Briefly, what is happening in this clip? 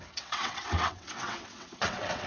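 BMW E46 steel exhaust system being worked loose and pulled down from the underbody.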